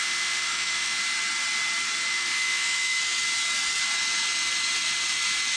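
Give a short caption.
Agaria CL 20 surface pretreatment head hissing steadily as it treats steel for bonding.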